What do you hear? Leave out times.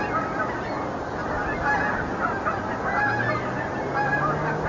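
A flock of Canada geese honking, with many calls overlapping in a continuous chorus.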